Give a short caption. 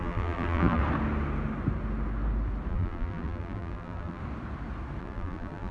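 Diesel double-decker buses running and pulling away, with a low engine rumble that rises and falls, and cars driving past close by. The traffic sound changes abruptly a few times.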